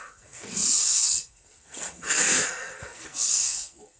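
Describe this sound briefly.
A man's forceful exertion breathing during yoga push-ups.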